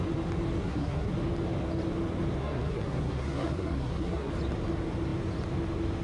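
Steady low mechanical hum: a constant drone over a low rumble, with a few faint short high chirps now and then.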